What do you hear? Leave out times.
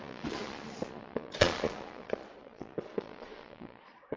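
Aerial fireworks shells bursting overhead in quick succession, each sharp bang trailing off in a rolling echo.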